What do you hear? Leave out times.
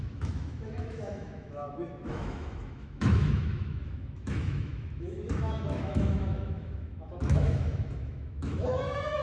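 Basketballs bouncing on a hardwood gym floor: irregular thuds, many over the span, each ringing briefly in the large hall.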